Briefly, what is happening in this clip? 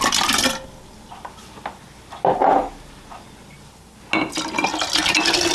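Home-canned golden beets and their juice poured into a half-gallon glass mason jar of vinegar and sugar, splashing and clinking against the glass. It comes in two pours.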